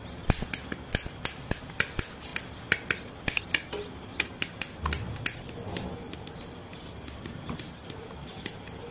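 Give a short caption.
Hobby side cutters snipping plastic model-kit parts off the runner, with plastic parts clicking.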